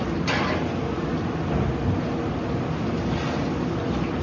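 Batch of peanut pakodi sizzling and bubbling in hot oil in a large iron kadai, over a steady low rumble. A metal perforated skimmer scrapes against the pan twice, under half a second in and near the end.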